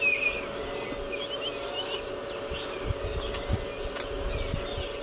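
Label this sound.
camera shutter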